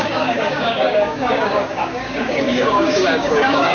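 Background chatter of many people talking at once in a room, with no one voice standing out.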